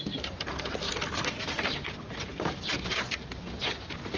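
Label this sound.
bamboo poles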